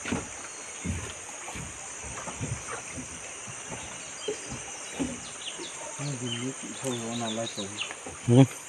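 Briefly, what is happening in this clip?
Loose wooden planks knocking and clattering as they are set down and shifted by hand.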